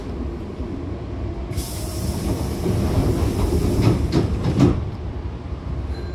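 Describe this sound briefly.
Hankyu commuter train's sliding double doors closing.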